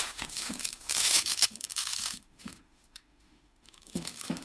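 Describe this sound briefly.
Clear plastic bags crinkling and rustling as they are handled, in uneven bursts.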